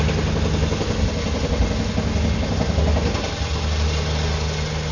Soundscapes > Urban
recorded from an open window near a construction site in Germany